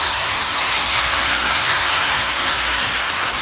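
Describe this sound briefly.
Model train running past at close range: a steady whirring of the locomotive's electric motor and gears and the wheels on the rails, with scattered light clicks and a low hum underneath. It swells a little as the train passes close.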